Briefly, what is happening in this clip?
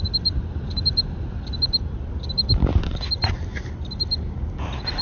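Field cricket chirping steadily.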